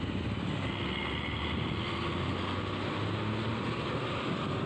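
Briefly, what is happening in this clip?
Steady road traffic noise: vehicle engines running close by while following a coach bus.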